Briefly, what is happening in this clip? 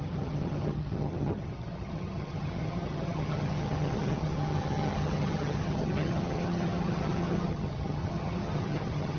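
Wheeled excavator's diesel engine running steadily close by. A thin higher tone comes and goes several times, and there are a few sharp knocks.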